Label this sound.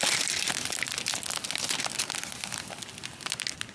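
crinkling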